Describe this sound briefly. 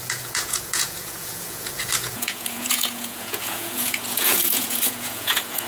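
Irregular clicks and taps of small plastic parts being handled and pressed together as the front end of a Tamiya TT-01 radio-controlled car chassis is reassembled by hand.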